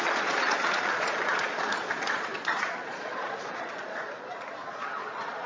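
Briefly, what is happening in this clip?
Audience applauding, many hands clapping at once, the applause gradually dying down.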